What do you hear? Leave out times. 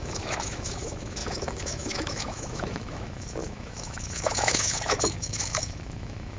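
A hooked largemouth bass thrashing and splashing at the surface beside a kayak.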